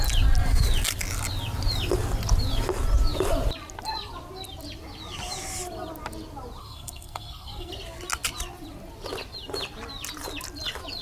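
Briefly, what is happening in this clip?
Chickens calling in the background, a long run of short falling peeps repeated over and over.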